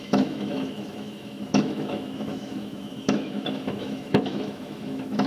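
Fireworks shells bursting, five sharp bangs roughly a second apart, over a steady high-pitched trill.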